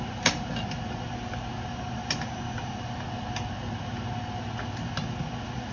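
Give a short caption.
Scattered light clicks and taps of small metal parts and tools being handled while dismantling electrical scrap, over a steady background hum.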